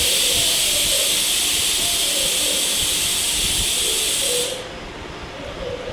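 A loud, steady hiss lasting about four and a half seconds, starting and stopping abruptly.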